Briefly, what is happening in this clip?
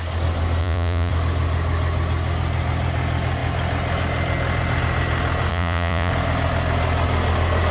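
Mercedes-Benz Actros 2835 truck's diesel engine idling steadily.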